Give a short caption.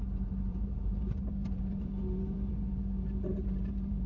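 Kubota SVL75-2 compact track loader's diesel engine running steadily under work, a loud constant drone. A few clicks sound over it.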